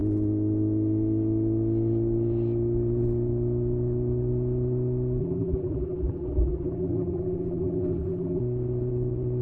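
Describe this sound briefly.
Kawasaki Ninja ZX-6R's inline-four engine through a Leo Vince aftermarket exhaust, heard from the moving bike.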